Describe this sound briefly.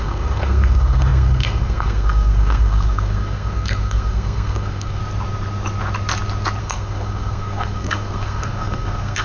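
A person chewing mouthfuls of wet fried noodles close to the microphone.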